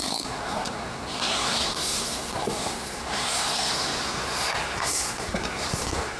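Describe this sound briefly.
Rustling and crinkling of a large sheet of vinyl wrap film being held and shifted against a car door, with scattered light clicks and knocks from handling.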